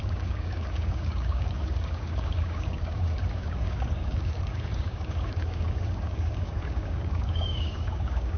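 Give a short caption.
Shallow rocky creek babbling and trickling over stones, a steady wash of water noise.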